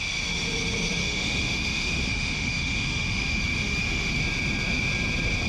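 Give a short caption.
Dassault Rafale's twin Snecma M88 turbofan engines whining at taxi power over a steady low rumble.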